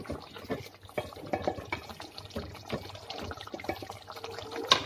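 Thick curry gravy being stirred in an aluminium pot: wet sloshing with scattered small scrapes and clinks of the stirring utensil against the pot, and one sharp knock about four and a half seconds in.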